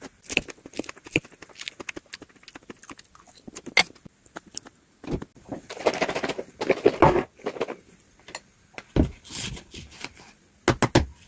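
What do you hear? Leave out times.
Scattered light clicks and knocks of objects being handled in a small room.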